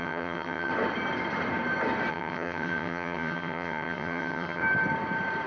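Passenger coaches rolling past on the rails, their wheels clacking irregularly over the rail joints above a steady rumble, with a steady high-pitched ringing tone over it. The last coach goes by near the end.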